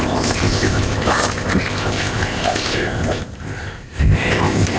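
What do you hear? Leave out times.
Small waves lapping against a fishing boat's hull, with wind on the microphone and scattered small knocks.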